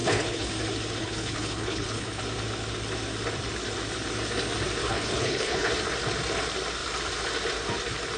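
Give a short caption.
Heavy diesel construction machine's engine running steadily under load.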